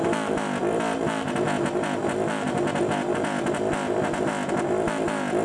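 Modified motorcycle engine revved in a rapid rhythmic pattern of throttle blips, a kyūshakai 'call', its pitch rising and falling a few times a second.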